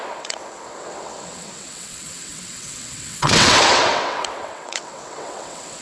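A single gunshot from a .44 Special revolver firing 255-grain hard cast ammunition, about three seconds in, followed by a rolling echo that dies away over about a second. The echo of the previous shot is fading at the start, and a faint click follows each shot about a second and a half later.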